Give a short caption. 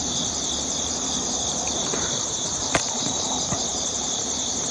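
A steady chorus of night insects chirping in rapid, continuous trills.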